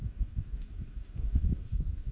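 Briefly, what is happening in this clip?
Wind buffeting the camera microphone on a moving boat.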